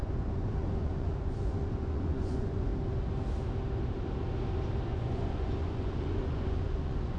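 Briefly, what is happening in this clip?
Car driving slowly along a city street: a steady low rumble of engine and tyres with a constant hum.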